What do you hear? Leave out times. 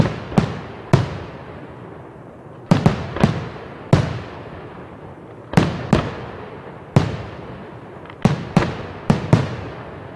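Aerial firework shells bursting in a display.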